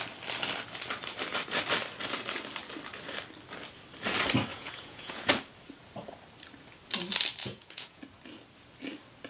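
Close-up eating sounds: slurping and chewing fried instant noodles, with spoon and fork clinking and scraping on a ceramic plate, one sharp clink about five and a half seconds in being the loudest. Later comes a crackly burst as a krupuk cracker is broken and crunched.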